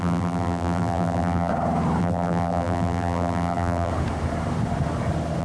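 Cessna 152's Lycoming O-235 four-cylinder engine and propeller droning steadily as the plane flies by, heard from the ground at a distance; the drone swells a little about one and a half seconds in.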